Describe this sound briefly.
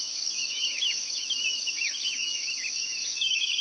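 Insect chorus in open scrubland: a steady, high shrill drone with many short chirps just below it in pitch.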